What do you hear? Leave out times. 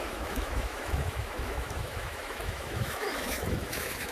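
Shallow creek running over stones.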